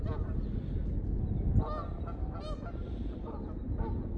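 Several Canada geese honking, with short calls repeated over and over, over a steady low rumble.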